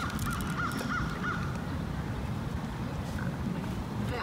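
A bird calling: a quick run of short, clear, rising-and-falling notes, about four a second, that stops about one and a half seconds in.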